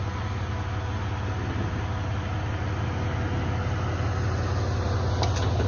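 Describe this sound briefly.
Jeep Cherokee XJ engine running at low, steady revs as the lifted Jeep crawls down a dirt trail, growing steadily louder as it approaches and passes close by.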